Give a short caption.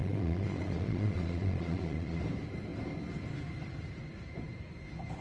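Keio Series 5000 electric train heard from inside the car while running.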